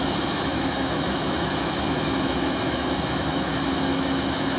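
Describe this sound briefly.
Boeing 737 MAX 8's CFM LEAP-1B turbofan engines running steadily at ground idle: a constant rushing noise with a high whine and a low hum that neither rise nor fall.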